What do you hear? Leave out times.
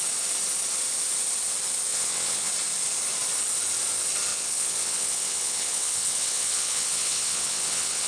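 Pressure washer jet blasting spray-paint graffiti off a stone wall.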